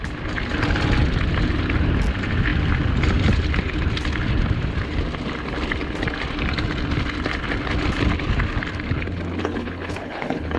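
Riding a mountain bike on a gravel road: wind buffeting the helmet-camera microphone as a heavy rumble, with tyre crunch and rattling clicks from the bike.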